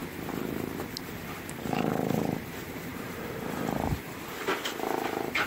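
Long-haired domestic cat purring faintly while being stroked, the purr rising in a few soft stretches about two seconds in, around four seconds and near the end.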